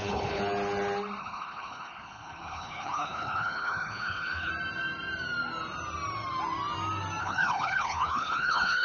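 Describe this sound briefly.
Several emergency-vehicle sirens sounding at once from passing fire, police and ambulance vehicles.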